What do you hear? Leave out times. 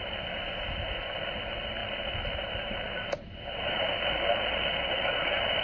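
Xiegu G90 HF transceiver's speaker giving a steady hiss of empty-band noise in SSB receive as it is tuned up the 20 m band.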